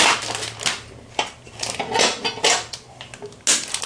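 Rack parts and packaging being handled during unboxing: about six short, separate clicks and rustles with quiet gaps between them.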